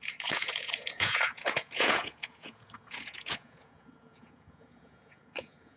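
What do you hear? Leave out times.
A foil trading-card pack wrapper is torn open and crinkled.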